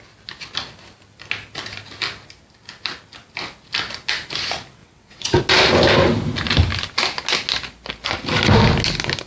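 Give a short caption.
Scissors snipping and a plastic packet of hot elderberry drink crinkling as it is cut and handled.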